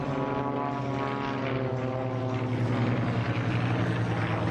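Piston engines of a formation of propeller aerobatic planes droning overhead. The engine note falls slightly in pitch over the first couple of seconds as they pass.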